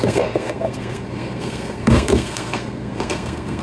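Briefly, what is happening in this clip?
Scattered knocks, clicks and rustles of kitchen items being handled while sugar and butter go into a pot of yams.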